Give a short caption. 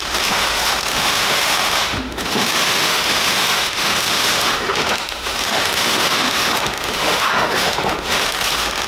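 Large clear plastic bag crinkling and rustling continuously as it is worked off a printer and bunched up by hand.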